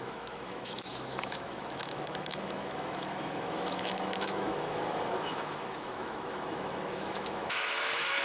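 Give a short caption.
A car driving on a paved road, heard from inside the cabin: steady engine and tyre noise.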